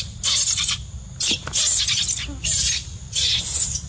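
Leaves and undergrowth rustling in short, irregular bursts, about six of them in four and a half seconds, over a low steady rumble.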